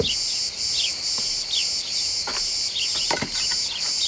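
Crickets chirping in a steady, evenly pulsing high trill, with short falling bird chirps over it and a few soft thuds.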